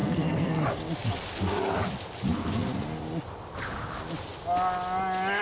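Wolves vocalizing: a low held howl at the start, then a run of shorter sliding cries, and a higher, wavering howl about four and a half seconds in.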